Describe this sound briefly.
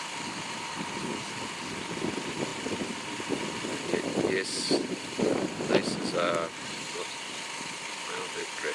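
Tractor engine running steadily.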